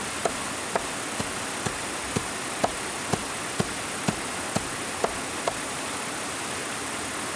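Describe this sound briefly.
Steady rushing noise.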